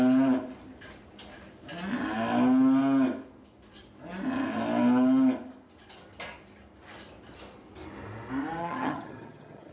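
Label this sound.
cow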